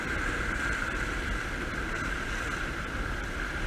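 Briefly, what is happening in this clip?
Steady wash of sea surf against the rocks of a jetty, with low wind rumble on the microphone and a steady high hum underneath.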